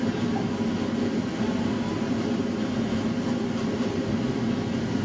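Steady hum of a tram standing still, heard from the driver's cab.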